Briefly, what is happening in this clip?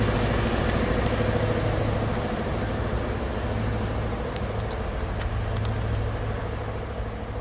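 FS E.652 electric locomotive running with a loud, even rushing noise that slowly fades.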